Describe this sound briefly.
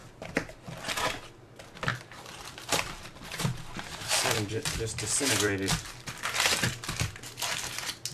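Plastic shrink wrap being torn and crumpled off a baseball card box, and foil card packs crinkling as they are handled.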